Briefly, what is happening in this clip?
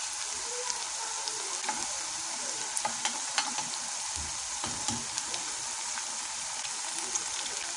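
Battered bitter gourd slices deep-frying in hot oil: a steady sizzle with scattered small pops. A slotted spoon now and then knocks and scrapes in the pan.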